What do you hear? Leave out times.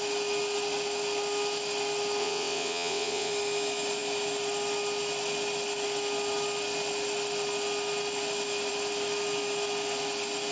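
RC model plane's electric motor run up on a 4S LiPo battery.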